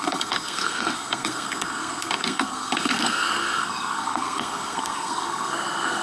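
Chrome sockets clicking against each other and against a plastic socket-set case as a hand picks through them: a quick run of sharp clicks for the first three seconds or so, then only a few scattered ones.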